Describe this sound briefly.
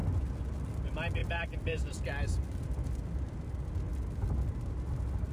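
Steady low rumble of road noise inside a car driving at highway speed on wet pavement.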